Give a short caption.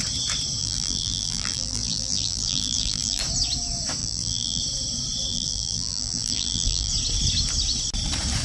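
Steady, high-pitched chorus of crickets or cicadas.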